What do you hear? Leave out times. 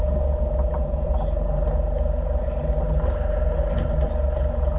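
Fishing boat's engine running steadily, a low rumble with a steady hum over it.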